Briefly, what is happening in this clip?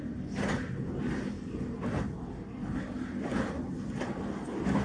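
Meitetsu Seto Line electric train running, heard from inside the passenger car: a steady low rumble from the running gear with irregular knocks and rattles throughout.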